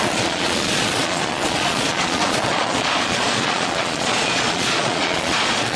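Food packaging line machinery running: a steady, dense clatter of many small rattles and clicks.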